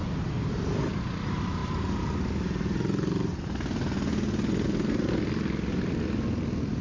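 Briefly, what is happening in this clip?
Steady outdoor street noise dominated by a running vehicle engine, a continuous low rumble with no pauses.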